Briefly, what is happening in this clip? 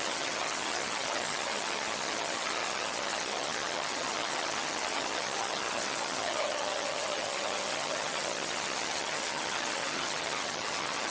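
Water rushing steadily down a terraced waterfall, cascading over stepped rock ledges in an even, unbroken roar.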